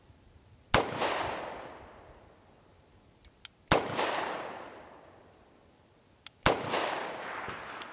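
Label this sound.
pistol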